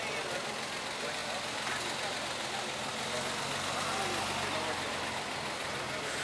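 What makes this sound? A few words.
car engine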